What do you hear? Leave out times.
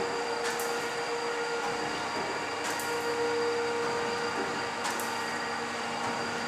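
1915 Crossley Brothers 150 hp single-cylinder gas engine running steadily.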